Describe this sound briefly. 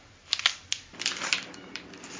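Popcorn, pretzels and peanut butter cups being tipped into a large bowl and stirred with a wooden spoon: dry crunchy rustling and scraping in uneven bursts. Small candy bags crinkle as Reese's Pieces are poured in.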